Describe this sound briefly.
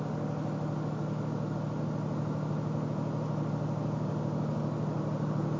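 JR Freight DF200 diesel-electric locomotive's engine working steadily under load, heard out of sight and growing slowly louder.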